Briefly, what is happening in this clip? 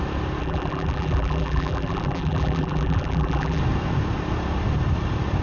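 Motorbike running steadily on the road, with a dense low rumble of engine and road noise throughout.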